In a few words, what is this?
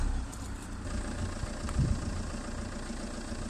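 car engine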